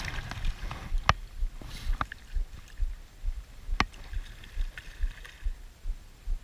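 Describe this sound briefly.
Water splashing and sloshing as a released steelhead kicks free of the hand and swims off through shallow creek water.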